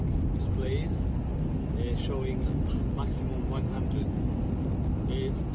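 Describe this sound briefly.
Steady low road and engine rumble heard inside a 4x4 car driving on winter tyres over packed snow and ice.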